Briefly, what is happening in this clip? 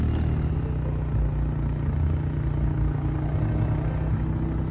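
Engine of a small off-road vehicle running steadily as it drives, with a constant rush of ride noise over it.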